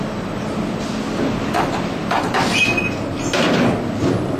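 Otis GeN2-Regen elevator car's sliding doors closing: a few clicks and a brief high beep, then a short rush of noise, the loudest sound, and a knock as the doors shut.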